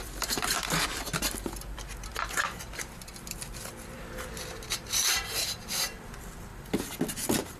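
Cardboard packaging rustling and flaps scraping as a Noctua NH-D15 chromax.black heatsink is lifted out of its box, with irregular clicks and knocks of the handling. The loudest is a scrape about five seconds in, followed by a few sharp clicks near the end.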